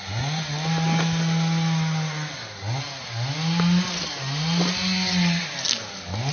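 A small engine revving up and down over and over, each rev rising quickly and held high for one to two seconds before dropping away, with a few light clicks.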